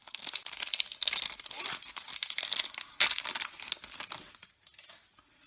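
The foil wrapper of a 2021 Topps Chrome Update baseball card pack being torn open and crinkled by hand, with one sharp loud crackle about three seconds in. The crackling dies down after about four and a half seconds.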